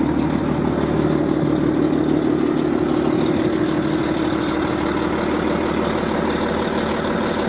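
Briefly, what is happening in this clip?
A Volvo L220F wheel loader's six-cylinder diesel engine idling steadily.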